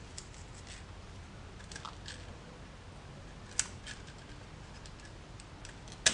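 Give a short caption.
Pruning secateurs snipping through thin green rowan twigs: a few sharp cuts.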